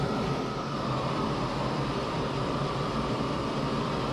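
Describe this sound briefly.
Hose-fed gas torch burning with a steady rush and a faint whistling tone as it heats the cast iron centre section of a Sterling 10.5 axle, preheating it hot before it is wrapped to cool slowly so the nickel welds don't crack.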